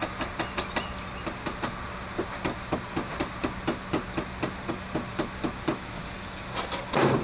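Welder's chipping hammer tapping slag off a fresh weld, about four light metal taps a second, then a short burst of harder, louder strikes and scraping near the end.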